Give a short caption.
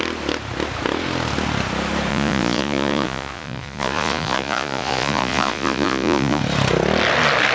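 Dirt bike engine revving up and down as it is ridden hard, its pitch rising and falling with the throttle.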